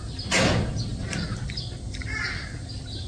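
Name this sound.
bird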